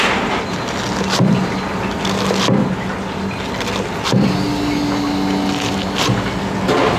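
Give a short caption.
Kitchen clatter.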